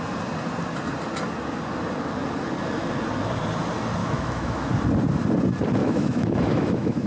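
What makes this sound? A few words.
steam locomotive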